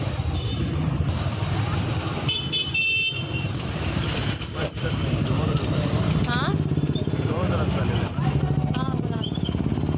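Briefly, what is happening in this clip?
Motorised two-wheeler engine running steadily while riding through street traffic.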